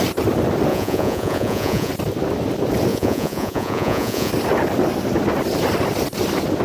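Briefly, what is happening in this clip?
Strong wind buffeting the microphone over the rush and slap of choppy waves.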